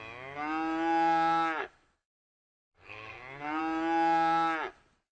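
Cow mooing: two long moos about three seconds apart, each rising at the start and then held on a steady pitch before cutting off.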